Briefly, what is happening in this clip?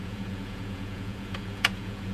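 Chevrolet Silverado pickup's engine idling steadily with an even low hum.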